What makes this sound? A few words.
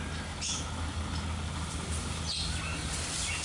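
bird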